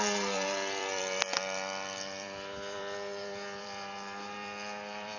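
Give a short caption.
Saito FA-82 Golden Knight four-stroke glow engine of a Super Decathlon model plane in flight, running steadily with propeller buzz.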